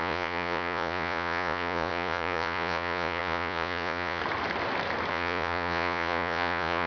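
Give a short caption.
An audience applauding steadily and at length, many hands clapping at once in a dense, even patter, as a welcome for a speaker who has just been introduced.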